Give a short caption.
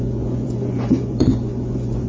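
Metal engine parts clinking and clicking as a piston, wrist pin and connecting rod are handled and fitted together, in scattered short knocks over a steady low hum.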